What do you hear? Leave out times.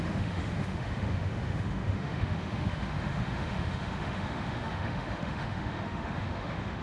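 Freight train of covered hopper and tank cars rolling past in a steady rumble.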